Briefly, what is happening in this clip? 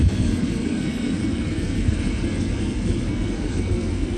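Steady drone of diesel locomotive engines as a track-maintenance train shunts.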